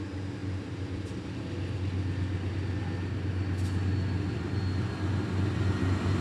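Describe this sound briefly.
Two Amtrak Genesis diesel-electric locomotives approaching with a passenger train.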